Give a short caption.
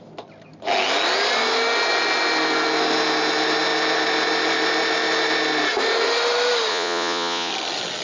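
Corded electric drill spinning up and running steadily as it drills a pilot hole into the narrowboat's steel bow deck.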